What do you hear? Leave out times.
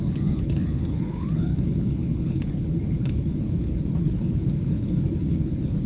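Boeing 767-300ER cabin noise on the descent: a steady low rumble of airflow and engines.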